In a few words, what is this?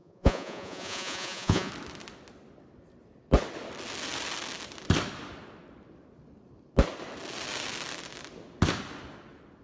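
fireworks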